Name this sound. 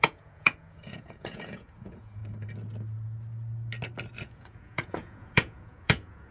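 hammer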